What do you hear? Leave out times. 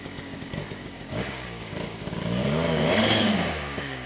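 Enduro dirt bike engine revving in repeated bursts, its pitch rising and falling, as the bike is ridden up a rocky climb under load.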